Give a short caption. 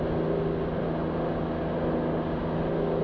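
Motorcycle engine running under way, with wind noise.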